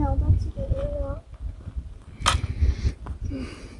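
A high, distant voice calling briefly in the first second and a half, then a single sharp click about two and a half seconds in, over a low rumble.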